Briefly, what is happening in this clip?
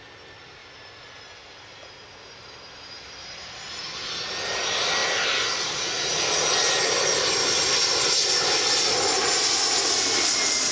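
Jet airliner on short final.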